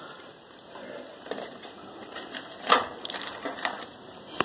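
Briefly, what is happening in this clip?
Sodden paper pulp squelching and crinkling as it is pulled out of a bucket of water and packed by hand into a newspaper-lined paper log press, with a few sharp crackles.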